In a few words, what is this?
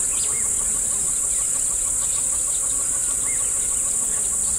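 insects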